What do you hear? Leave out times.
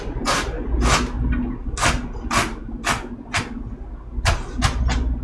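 Kitchen knife mincing carrot on a cutting board: a few scattered chops.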